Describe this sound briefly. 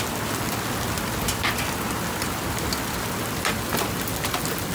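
Hail falling steadily as a hiss.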